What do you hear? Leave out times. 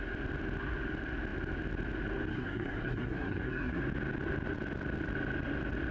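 A vehicle's engine and road noise running steadily during a descent of a mountain road, with a constant high whine above it.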